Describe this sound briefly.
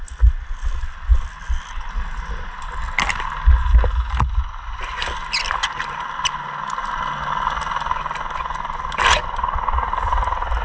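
Climbing gear clattering and scraping on a via ferrata route, with scattered sharp clicks over a steady rushing background.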